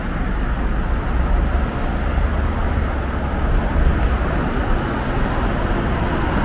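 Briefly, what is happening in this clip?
Steady road traffic noise of a city street.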